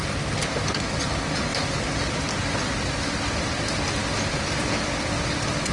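Steady wind and road noise from a moving vehicle with a low engine hum underneath, and scattered sharp ticks, like raindrops hitting the microphone.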